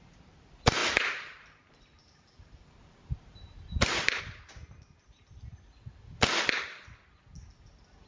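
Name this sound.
rifle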